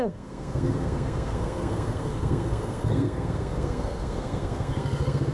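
Motorcycle engine roaring inside a road tunnel: a loud, deep exhaust note of fast, even firing pulses.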